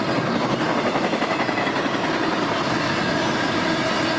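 Double-stack container cars of a freight train rolling past, making a steady, loud rumble of steel wheels on rail.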